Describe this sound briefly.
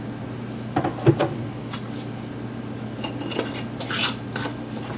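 Scattered small clicks, taps and knocks as a plastic bottle of kerosene lamp oil and a glass mason jar with a metal lid are handled on a counter.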